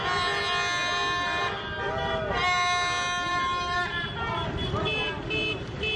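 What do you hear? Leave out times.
Horns blaring in several long, held blasts in a street celebration, over a crowd of voices shouting and a constant noise of traffic.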